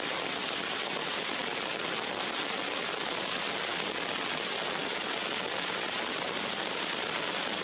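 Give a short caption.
Steady rain falling on rocks and leaves, an even hiss that doesn't change.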